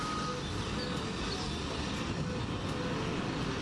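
Heavy diesel earthmoving machinery running steadily: a large wheel loader working with its engine under load.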